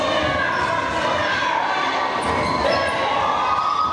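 Basketball game noise in a gym: a ball bouncing on the hardwood floor, with shouting voices and sneaker squeaks over it.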